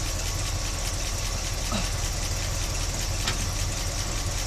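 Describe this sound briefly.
1976 Chevy Blazer's engine idling steadily.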